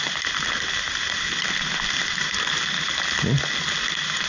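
Light rain pattering: a steady hiss with scattered sharp drop ticks.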